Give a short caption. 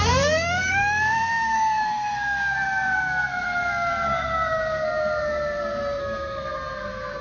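Fire engine's siren wailing as the truck approaches and passes: one long tone that falls slowly in pitch.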